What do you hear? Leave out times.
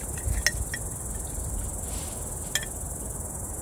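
Steady high chirring of insects in the grass, with scattered sharp clicks and knocks of utensils, a grater and a jar being handled on a camp table.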